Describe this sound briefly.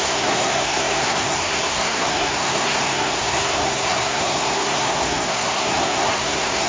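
Steady rain falling on a forest: an even, unbroken hiss.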